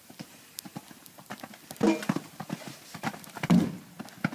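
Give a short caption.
Hoofbeats of a Connemara gelding cantering on a sand arena.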